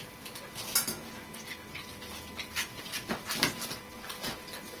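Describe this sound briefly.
Three-week-old Border Collie puppies moving about on fleece bedding: faint, irregular small clicks and scuffs of paws and bodies.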